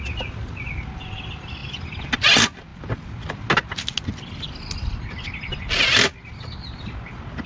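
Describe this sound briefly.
Cordless drill driving bolts on a push mower's engine during reassembly after a flywheel and flywheel-key replacement.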